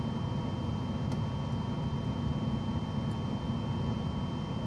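Steady low hum of an idling car heard from inside its cabin, with a faint steady high whine above it.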